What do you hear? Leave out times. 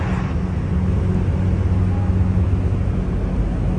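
Street traffic with a city bus's engine running close by, a steady low drone, over a constant wash of car and traffic noise.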